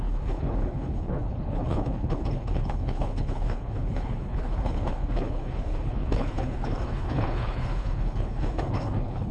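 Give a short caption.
Steady low rumble of wind and tyre noise from a bicycle rolling along city asphalt, with scattered light clicks and rattles.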